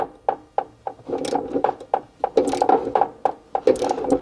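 Rapid run of sharp metallic clicks, about three a second and uneven, each with a brief ringing tone, from hand tools working at the terminals of a metal switch enclosure.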